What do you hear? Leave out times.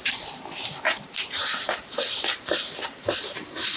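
Bread dough being rolled into balls by hand on a bamboo cutting board.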